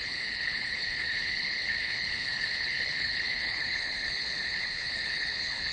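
A steady chorus of crickets: an even, high-pitched chirring without breaks.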